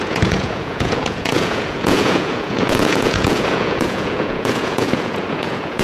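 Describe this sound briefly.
Fireworks display.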